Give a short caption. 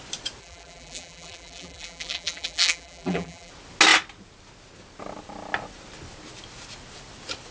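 Hand tools and metal engine parts clinking and clicking during the strip-down of an NSU Max 250 engine: scattered light clinks.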